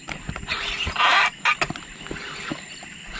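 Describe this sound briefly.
Handling noise of a spinning rod and reel while a hooked giant snakehead is being played.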